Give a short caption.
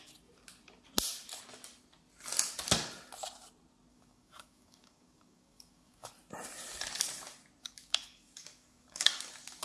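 Wooden clothespins and a cardboard base being handled and pressed into place on paper: scattered sharp clicks and taps with short rustles, a few louder knocks among them.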